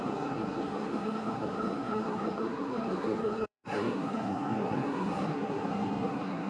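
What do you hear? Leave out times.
Motorcycle engine running at a steady cruising speed with road and wind noise, its pitch easing down slightly now and then.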